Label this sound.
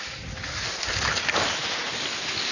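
skiing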